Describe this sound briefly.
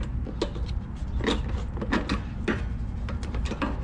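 Scattered light clicks and knocks as the black plastic air filter housing is unbolted and lifted off a DuroMax 208cc engine, over a steady low background rumble.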